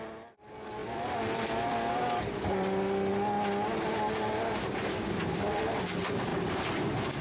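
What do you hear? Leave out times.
BMW M3 rally car's engine heard from inside the cabin at full stage pace, its pitch repeatedly climbing under throttle and dropping through gear changes, over the noise of the tyres on snow and gravel.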